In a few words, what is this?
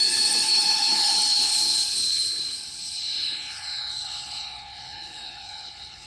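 ducted fan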